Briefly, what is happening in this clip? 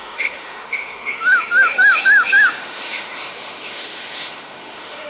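Several birds calling and chirping.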